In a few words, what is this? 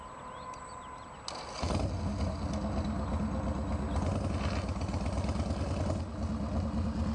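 motorcycle engine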